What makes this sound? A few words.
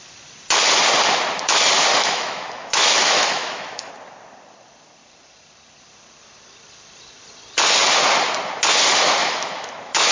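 pistol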